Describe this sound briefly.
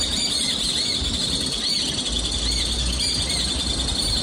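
Common swifts screaming in a dense, continuous chorus of short high calls.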